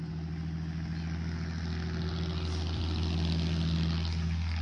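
A steady engine hum that holds one pitch, growing louder toward the middle and then holding.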